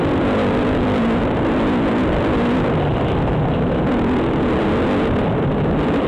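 Yamaha YZ250 two-stroke dirt bike engine, heard close from the rider's helmet, running loud with its revs rising and falling continuously as it is ridden.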